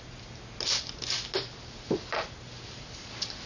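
A handful of short rustles and scrapes from a plastic soap bottle and a washcloth being handled as soap is put onto the cloth, bunched in the first half.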